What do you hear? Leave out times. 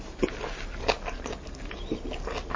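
A person chewing fried tilapia and rice close to a clip-on microphone, with many short, irregular crunches and wet mouth sounds.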